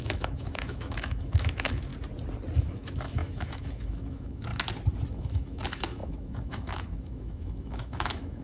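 Guinea pigs nibbling and crunching dried hay treats: faint, irregular small crunches and crackles.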